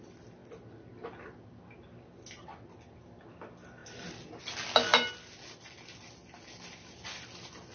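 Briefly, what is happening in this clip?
Wet chewing and lip smacking while eating sticky, sauce-glazed pork trotters, with wooden chopsticks clicking against the pan and dishes. Scattered sounds throughout.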